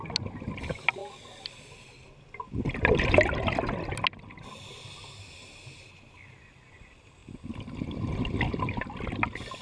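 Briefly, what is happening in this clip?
Scuba regulator exhalations.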